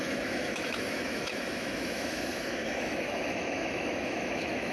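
Gas camping stove burner running with a steady rushing flame. A few sharp metal clinks about a second in, the loudest just after, as a lidded stainless steel mug is set down on the pot supports.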